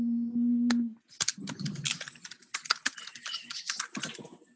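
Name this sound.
keyboard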